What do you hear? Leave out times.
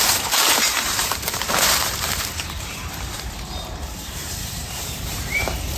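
A spectacled cobra being hauled up out of a well on a snake hook.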